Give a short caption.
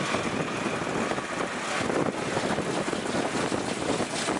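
Steady outdoor vehicle engine noise with a rough hiss and no single engine standing out.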